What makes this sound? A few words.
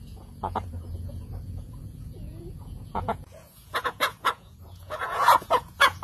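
chicken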